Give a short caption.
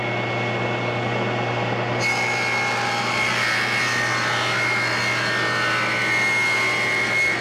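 Table saw starting up and running with a steady hum and high whine.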